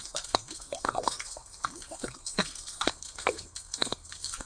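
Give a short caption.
Liquid gurgling and dripping.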